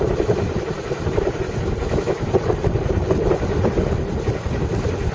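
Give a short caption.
Wind buffeting the microphone on a boat under way, over a steady low rumble.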